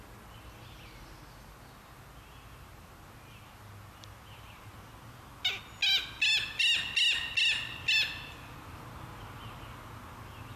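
Southern lapwing (Vanellus chilensis) calling: a quick series of about seven loud calls over some two and a half seconds, about halfway through, the first one quieter than the rest.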